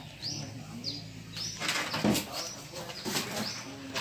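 Short, high, rising chirps of a bird, repeating about every half second. Over them are rustling and a single sharp knock a little past two seconds in.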